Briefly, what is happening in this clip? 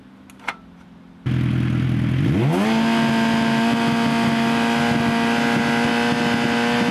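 A few light metal clinks as a baffle is fitted into the motorcycle's silencer.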